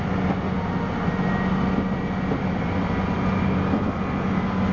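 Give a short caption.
Diesel engines of a JR Shikoku N2000 series express railcar working under load, heard inside the passenger cabin.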